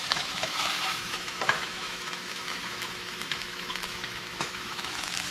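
Mahi-mahi fillets sizzling in a hot frying pan, with a few light clicks as a spatula lifts them out.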